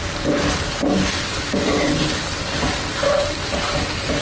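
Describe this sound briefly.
Ground beef and vegetable filling sizzling in a hot cast-iron skillet, stirred and scraped around the pan with a wooden spatula. Irregular scraping strokes sound over a steady sizzle.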